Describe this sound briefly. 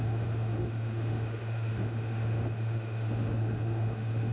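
Motorboat engine running steadily at towing speed, a constant low drone, over the rush of water churning in the wake.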